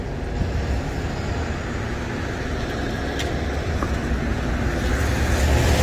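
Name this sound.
street ambience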